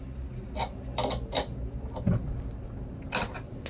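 Steel open-end wrenches clicking against the collet nut and spindle as the collet nut is tightened on a 10 mm end mill, a few sharp separate metal clicks and one duller knock over a low steady hum.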